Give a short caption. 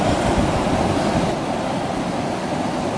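Steady rush of river water pouring over a low dam, mixed with wind rumbling on the microphone.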